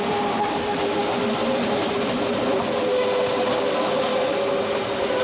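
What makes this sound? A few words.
train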